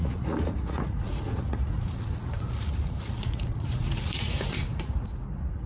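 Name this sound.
plastic wrap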